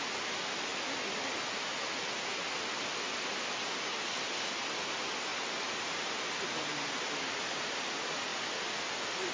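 Steady, even hiss of outdoor background noise, strongest in the upper range and unchanging, with no distinct events.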